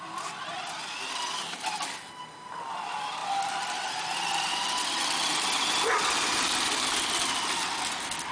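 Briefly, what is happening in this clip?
Electric motor and gearbox of a Tamiya Knight Hauler RC truck whining.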